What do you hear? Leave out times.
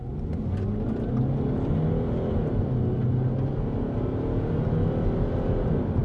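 A 2013 Hyundai Sonata Hybrid's 2.4-litre four-cylinder engine accelerating hard at full throttle, heard from inside the cabin.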